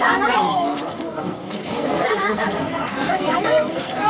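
Children's high-pitched voices calling and chattering over a background of adult conversation in a crowd.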